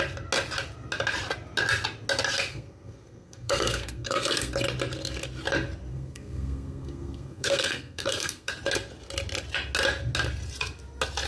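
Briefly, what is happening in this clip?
A utensil knocking and scraping blended chili-and-shallot paste out of a blender jug into a stainless steel pan.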